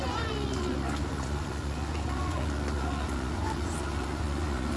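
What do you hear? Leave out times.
Fire trucks' engines rumbling steadily, growing louder as the trucks approach, over crowd voices.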